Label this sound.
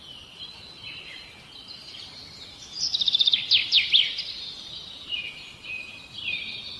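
bird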